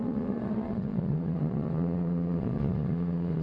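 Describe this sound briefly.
A sports car's engine pulling on a track lap, heard from inside the car.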